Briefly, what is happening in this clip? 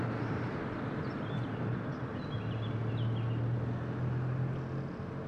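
A car passing on the street.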